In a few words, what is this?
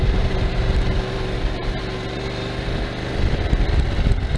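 motorcycle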